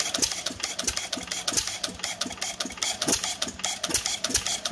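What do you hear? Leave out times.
Independent Harvester 2 hp side-shaft stationary engine running, with a rapid, even clatter of its valve gear and igniter.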